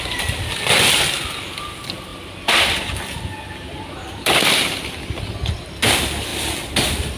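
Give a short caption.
Coconut palm fronds being cut and pulled loose high in the tree.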